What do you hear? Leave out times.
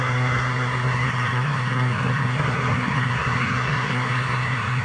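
Claas Dominator 58 combine harvester running steadily at work, its diesel engine and machinery making a constant drone.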